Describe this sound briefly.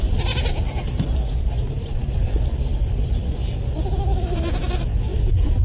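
Goats bleating.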